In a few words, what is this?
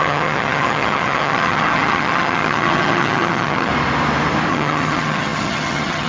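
ambulance siren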